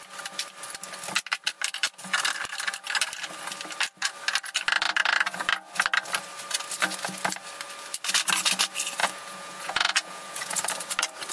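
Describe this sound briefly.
Irregular clicking and clattering of plastic T-Lock tile-leveling clips and wedges, and large porcelain floor tiles being set and handled, coming in bunches of quick clicks.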